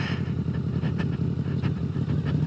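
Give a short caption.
Harley-Davidson motorcycle engine running steadily at low revs as the bike rolls along slowly, a low engine note with a fast even pulse.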